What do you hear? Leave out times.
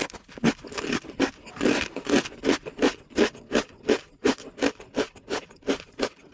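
A Paqui One Chip Challenge tortilla chip being bitten and chewed close to the microphone.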